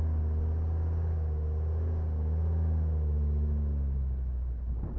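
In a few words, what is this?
van engine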